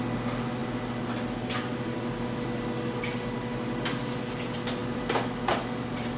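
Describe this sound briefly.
Steady machine hum in a small room, with a few sharp clacks and knocks of a scoop and metal bin as feldspar powder is weighed out on a scale.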